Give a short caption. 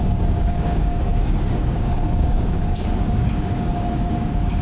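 Inside a Sangi Railway Hokusei Line narrow-gauge train car running.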